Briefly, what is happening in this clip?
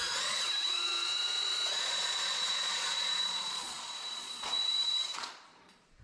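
Electric drill with a mixing paddle stirring gypsum skim-coat compound in a bucket.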